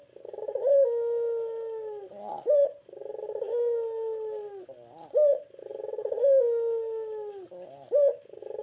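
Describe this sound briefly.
A caged puter (barbary dove) cooing over and over in a deep voice, about a dozen coos, each a long note falling in pitch.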